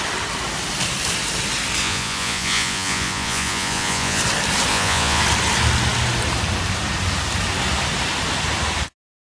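Traffic on a wet road: a car drives past with its tyres hissing on the wet asphalt, its low rumble growing louder about five and a half seconds in. The sound cuts off suddenly near the end.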